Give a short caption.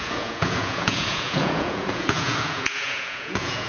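Volleyball play in a gym: the ball is struck by hands and bounces on the floor in repeated knocks, under a murmur of voices in the hall.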